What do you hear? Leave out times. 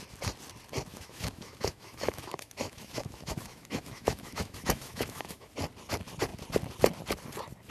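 Condor Mini Bushlore's small Scandi-ground carbon-steel blade shaving feather-stick curls off a wooden stick.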